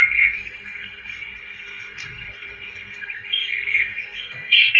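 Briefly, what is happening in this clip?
Caged bulbul singing.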